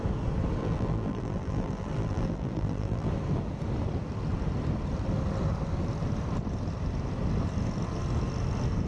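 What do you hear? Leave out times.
Motorcycle riding along at steady speed: the engine runs with its note drifting slightly up and down under heavy wind rumble on the camera microphone.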